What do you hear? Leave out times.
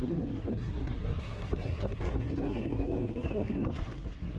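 Wind buffeting an action camera's microphone while riding a mountain bike on dirt singletrack, with a steady rumble of tyres over the trail and scattered clicks and rattles from the bike.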